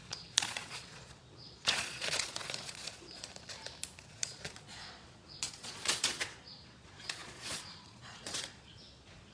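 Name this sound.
rustling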